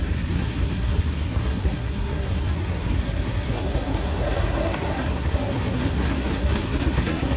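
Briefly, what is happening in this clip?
A train rolling past on the rails, a steady noise of wheels and cars.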